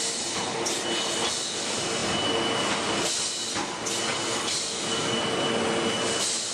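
Automatic juice cup filling and sealing machine running: a steady, loud mechanical din with a constant high whine, swelling slightly now and then.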